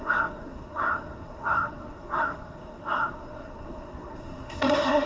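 A crow cawing in a steady series of five arched caws, about two-thirds of a second apart. About five seconds in comes a sudden sharp knock that rings on briefly; it is louder than the caws.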